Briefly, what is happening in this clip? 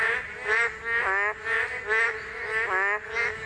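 A breeding chorus of boreal digging frogs (Korean narrow-mouthed toads).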